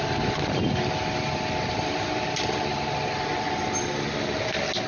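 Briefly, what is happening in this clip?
A steady mechanical room hum holding two even tones.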